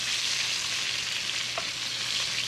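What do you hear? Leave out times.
Chicken thighs and drumsticks sizzling steadily as they brown in oil and butter in an enamelled pot, with a few light clicks of metal tongs as the pieces are flipped.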